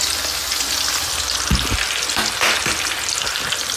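Chopped onions and green chillies sizzling steadily in hot oil in an aluminium frying pan as bay leaves and panch phoron seeds go in. A few sharp knocks come about one and a half to two and a half seconds in.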